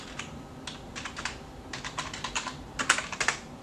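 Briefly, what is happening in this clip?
Computer keyboard typing: uneven runs of quick key clicks.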